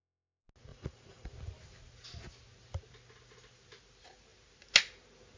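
Silence for about a second, then a faint low hum with scattered small clicks and knocks. About four and a half seconds in comes one sharp, loud click of a switch being flipped on the ferrofluid chamber's control box, as its light comes on.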